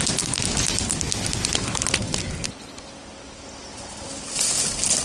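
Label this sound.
fire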